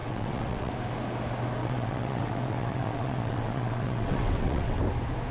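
Steady low engine hum over a constant rushing noise, as heard from inside a moving vehicle.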